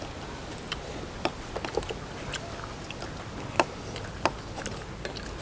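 Irregular light clicks and clinks of spoons and dishes as people eat at a table.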